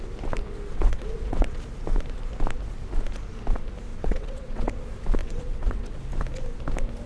Sound effects > Human sounds and actions
250607 06h05 Albi Rue Mariès - Walking to the Cathedral
Subject : Walking towards the cathedral from Rue Mariès in Albi. Date YMD : 2025 06 07 (Saturday). Early morning. Time = 06h05 Location : Albi 81000 Tarn Occitanie France. Hardware : Tascam FR-AV2, Rode NT5 with WS8 windshield. Had a pouch with the recorder, cables up my sleeve and mic in hand. Weather : Grey sky. Little to no wind, comfy temperature. Processing : Trimmed in Audacity. Other edits like filter, denoise etc… In the sound’s metadata. Notes : An early morning sound exploration trip. I heard a traffic light button a few days earlier and wanted to record it in a calmer environment.
81000, Albi, City, Early-morning, FR-AV2, hand-held, handheld, morning, Occitanie, Rode, Saturday, Single-mic-mono, Tarn, Tascam, urbain, walk